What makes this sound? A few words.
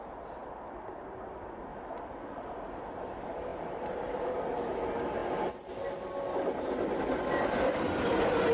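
freight train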